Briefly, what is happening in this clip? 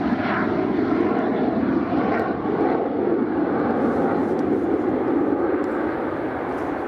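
A twin-engined Eurofighter Typhoon jet and a Supermarine Spitfire flying past together in close formation.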